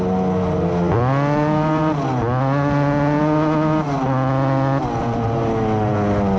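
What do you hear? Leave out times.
Two-stroke 250cc quad engine revving.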